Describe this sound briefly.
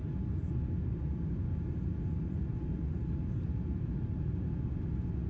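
Steady cabin noise inside a Boeing 787-9 climbing out after takeoff: a low rumble of airflow and its Rolls-Royce Trent 1000 engines at climb power, with a thin steady hum above it.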